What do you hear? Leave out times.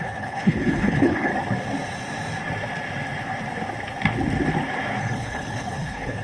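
Scuba diver breathing through a regulator underwater.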